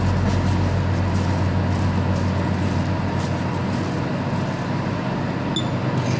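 Steady room hum, with one short, sharp glass clink about five and a half seconds in as a bamboo skewer is laid in a glass dish.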